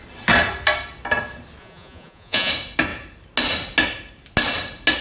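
Hammer blows on the hard plastic rim of a Ford F100 steering wheel resting on an anvil: a couple of strikes, a pause, then a steady run of about six more, roughly two a second, each a sharp knock with a short ring. The plastic is not shattering.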